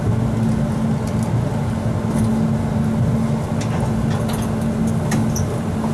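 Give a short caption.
Cabin running noise of a Kintetsu 12200 series limited-express railcar: a steady low rumble with a held low hum, and scattered light clicks and creaks.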